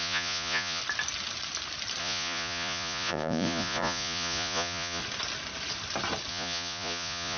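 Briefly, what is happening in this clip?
Rice mixed with raw egg sizzling in oil in a frying pan of sautéed vegetables while a wooden spatula stirs it, scraping and clicking against the pan.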